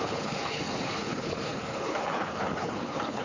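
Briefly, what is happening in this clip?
Daewoo hydraulic excavator running steadily under load as it swings and works its boom and bucket, with an even whine over the diesel engine.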